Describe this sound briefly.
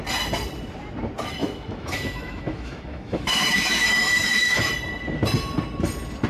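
An ICF passenger coach of a moving express train: wheels rattling over the track.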